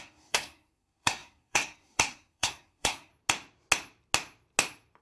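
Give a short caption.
Blacksmith's hand hammer striking a glowing steel axe blank on the anvil.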